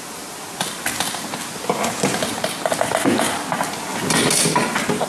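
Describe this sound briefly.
Bare feet stepping and pivoting on a vinyl dance floor.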